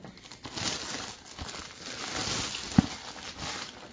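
Clear plastic bag crinkling and rustling as a cardboard box is pulled out of it and the plastic is bunched up by hand, with one sharp tap about three seconds in.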